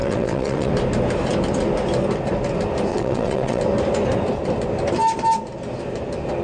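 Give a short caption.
Electric tram running along its track, heard from inside the driver's cab: a steady running hum with wheel noise.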